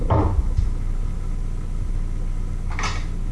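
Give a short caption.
Kitchen handling noises.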